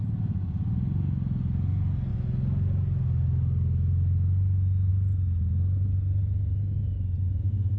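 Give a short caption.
Side-by-side UTV engines running, a loud steady low drone.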